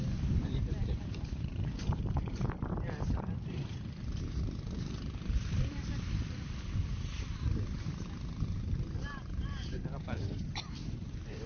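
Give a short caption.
Wind buffeting a phone's microphone on an open beach: a loud, rough, low rumble throughout, with voices talking faintly now and then.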